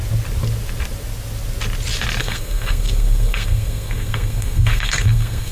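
Scattered small clicks and rustles of fingers handling fishing tackle as a rubber bobber stopper is slid from its wire threader onto monofilament line, over a steady low hum.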